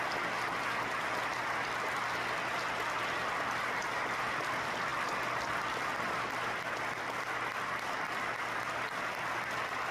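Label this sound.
applause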